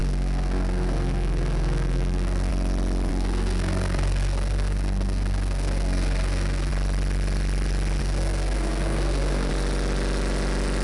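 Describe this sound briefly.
A small open boat's engine running steadily while the boat is under way: a constant, even low drone.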